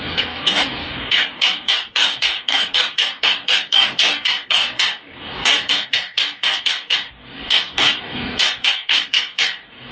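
Chipping hammer striking steel plate in quick, sharp metallic blows, about three to four a second with a brief pause about five seconds in. The hammer is knocking slag off freshly welded stick (SMAW) tack welds.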